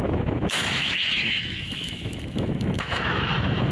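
M3 84 mm MAAWS (Carl Gustaf) recoilless rifle firing from the shoulder: one sudden, very loud blast less than a second in, followed by a long rumbling echo. A second sharp crack comes about three seconds in.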